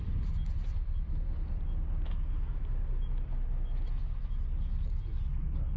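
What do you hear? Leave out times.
Steady low rumble of a coach bus engine heard from inside the passenger cabin, with faint passenger voices now and then.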